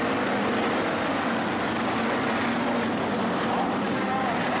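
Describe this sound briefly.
A pack of IMCA Hobby Stock dirt-track race cars' V8 engines running together under race power, a steady loud drone.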